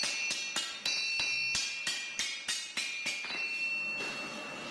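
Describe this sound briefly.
Blacksmith's hammer striking hot iron on an anvil in a fast run of blows, the anvil ringing with each strike.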